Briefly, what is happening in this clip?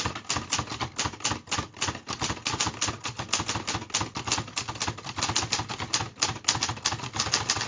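Typewriter keys clacking in quick runs of strokes, broken by a few short pauses.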